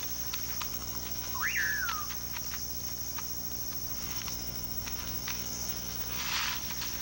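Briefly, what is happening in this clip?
Night forest ambience: a steady high insect trill.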